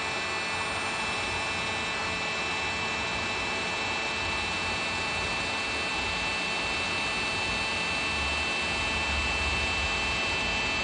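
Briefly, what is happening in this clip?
Electric heat gun running steadily: a steady fan hum with a fixed whine. It is heating solder-seal butt connectors on spliced wires to melt their solder rings and shrink the tubing.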